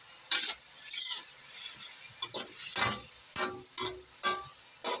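Metal spatula scraping across a wok as string beans and pork are stir-fried, about a dozen quick irregular strokes, over a steady high sizzle from the pan.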